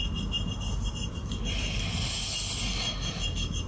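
Fingertips rubbing the damp paper backing off an image transfer on a painted glass bottle, a faint scratchy rubbing that grows a little stronger about two seconds in.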